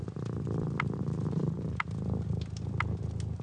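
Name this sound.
cat purr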